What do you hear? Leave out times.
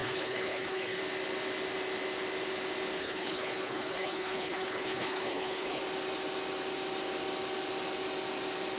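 CNC vertical machining centre running while it taps a hole: a steady mechanical whine over a hum.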